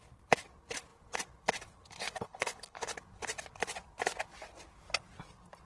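Knife slicing green pepper on a board: a run of short, crisp taps, about three a second.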